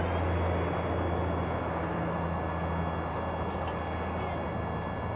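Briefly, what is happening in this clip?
Bil-Jax articulating boom lift's hydraulic drive running as the boom raises the basket.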